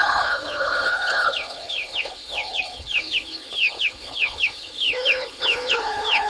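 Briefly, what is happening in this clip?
Chickens in a village yard.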